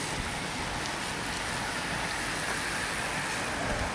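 Steady rushing noise of a pack of road racing bicycles riding close past: tyres on asphalt and the whir of the bikes, with no break in it.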